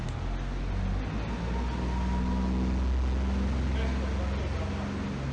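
Small boat's motor running with a deep, steady drone inside a sea cave, swelling a little louder midway, with voices underneath.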